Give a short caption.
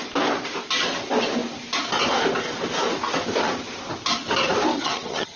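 A metal ladle stirring and scraping mutton as it browns in hot oil in a pan, with irregular knocks and scrapes against the pan over a steady sizzle.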